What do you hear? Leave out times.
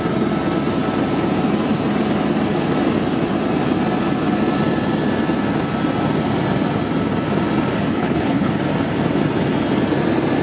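Helicopter cabin noise in flight: the steady drone of the engine and rotor heard from inside the cockpit, with faint steady whining tones over it.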